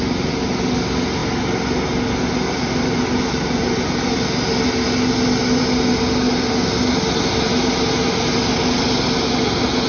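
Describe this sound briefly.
Twin-engine jet airliner taxiing.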